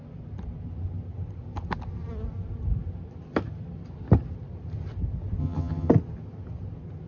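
Honeybees buzzing around an opened hive, with several sharp knocks from a steel hive tool working the wooden hive boxes, the loudest about four and six seconds in.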